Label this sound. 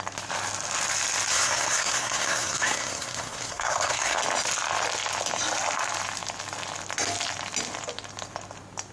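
frying oil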